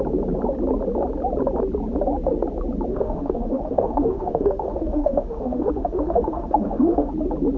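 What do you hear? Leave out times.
Steady underwater bubbling and gurgling, dense and unbroken, with a low steady hum beneath it.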